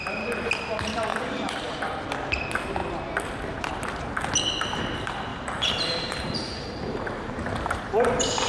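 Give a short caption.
Table tennis rallies in a large hall: the celluloid ball clicks repeatedly on the table and the bats, with many short high-pitched squeaks and the echo of the hall around them.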